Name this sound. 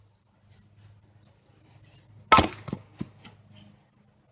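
axe chop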